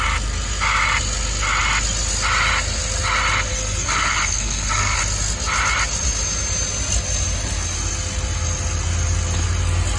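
Reversing alarm on a snow-clearing road grader: about eight evenly spaced, hissing beeps, one a little under every second, that stop about five and a half seconds in. The machine's diesel engine runs steadily underneath and grows louder near the end.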